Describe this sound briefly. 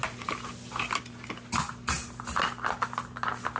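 Hard plastic clicking and tapping as the red flip lids of a dog treat-puzzle feeder are snapped shut and bone-shaped blocks set into it: irregular clicks throughout.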